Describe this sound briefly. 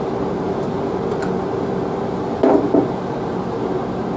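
Sharp clicks and knocks from handling a Lee aluminium shotgun-slug mould at a lead-casting pot, as metal and wood strike metal.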